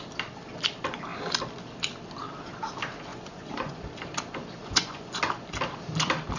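Close-miked chewing: wet mouth clicks and smacks, a sharp click every half second or so, as a cheesy breadstick is bitten and chewed.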